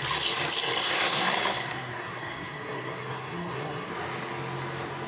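Water running or pouring for about two seconds, then stopping.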